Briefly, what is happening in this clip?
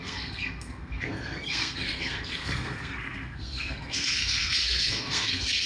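Pacific parrotlet squawking and chirping in short, high calls repeated all through.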